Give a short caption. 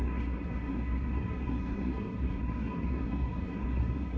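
Jet airliner's turbofan engines heard from inside the passenger cabin in flight: a steady, even engine noise with several constant whining tones over it.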